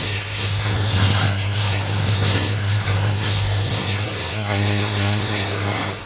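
Steady hiss with a low hum underneath and no clear tune or voices. It cuts out abruptly near the end and comes back just after.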